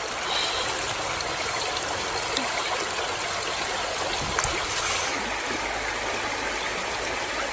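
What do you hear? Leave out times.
Steady rush of flowing water, like a small forest stream, with a couple of faint clicks.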